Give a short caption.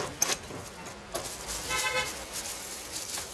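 Handling noise: a plastic bag rustling, with sharp clicks and knocks of parts being moved.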